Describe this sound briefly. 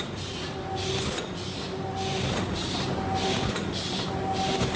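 Paper bucket forming machine running.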